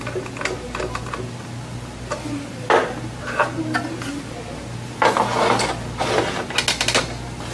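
Small clicks and taps of a screwdriver and a laptop drive bracket being handled on a wooden table, with one sharp click about two and a half seconds in and a quick run of clicks and rattles a little after the middle.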